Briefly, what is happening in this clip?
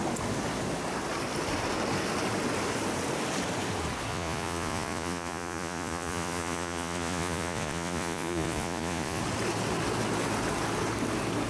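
Sea waves washing and breaking against rocks at the shoreline, the surf swelling and ebbing in several rushes.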